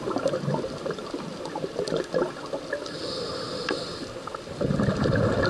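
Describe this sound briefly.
Scuba diver breathing through a regulator underwater.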